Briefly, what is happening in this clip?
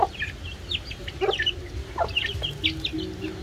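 A hen clucking low over her half-grown chicks, which peep constantly in short, high chirps while they feed on scattered grain.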